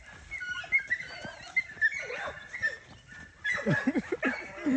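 Dogs whining and yipping, with short high whines through the first half and lower, louder yelps near the end.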